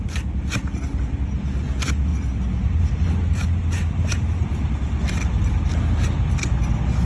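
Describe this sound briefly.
Broad hoof-trimming blade shaving and paring horn off a donkey's hoof, a long run of sharp, crisp cutting scrapes and snaps.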